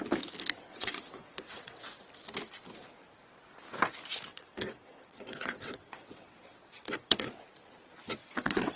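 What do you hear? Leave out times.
Metal tools clicking, clinking and scraping as a jaw gear puller is fitted and adjusted over the V-belt pulley on an old electric motor's shaft.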